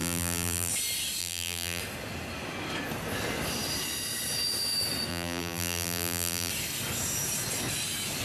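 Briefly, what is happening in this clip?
Norfolk Southern double-stack intermodal freight train's loaded container well cars rolling past, steel wheels squealing against the rails in thin high-pitched squeals over a steady rolling rumble.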